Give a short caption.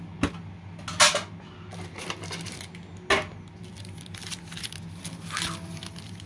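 Foil Yu-Gi-Oh booster packs crinkling and crackling as they are handled.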